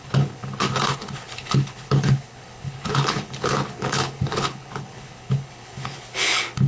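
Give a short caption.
Plastic Rex Cube puzzle being turned fast by hand: quick runs of clicking, clacking corner turns, broken by short pauses.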